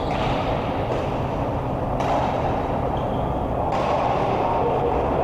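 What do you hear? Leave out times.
Steady background din of a large hall, a low murmur without distinct strikes.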